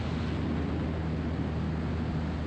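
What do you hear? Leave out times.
Single-engine light aircraft in cruise: the piston engine and propeller run at a steady low drone under heavy wind rush on an airframe-mounted camera's microphone.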